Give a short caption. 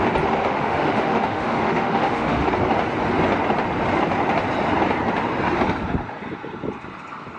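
Express passenger train behind a diesel locomotive, passing straight through at speed. The locomotive's low engine rumble grows as it approaches.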